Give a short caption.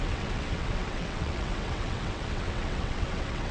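Steady rushing noise of wind and water, heaviest in the low end, with no distinct events.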